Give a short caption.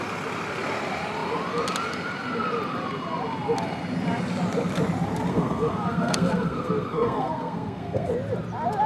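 Car engines idling and moving off slowly.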